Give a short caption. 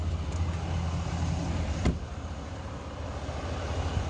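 Ram 2500 pickup engine idling with a steady low hum.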